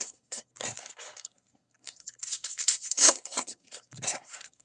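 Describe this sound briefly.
Foil trading-card pack wrappers being torn open and crinkled in hand, one pack after another.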